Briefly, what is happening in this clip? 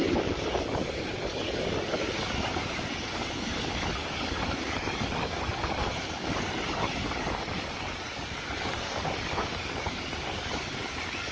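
A freight train of tank wagons, hauled by a Class 189 electric locomotive, passing close by. Its wheels rumble and clatter on the rails with many short clicks and knocks.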